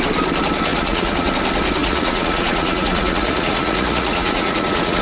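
Embroidery machine stitching at a steady speed, a rapid, even needle clatter with a steady motor whine, sewing the first placement-outline stitch on hooped stabilizer.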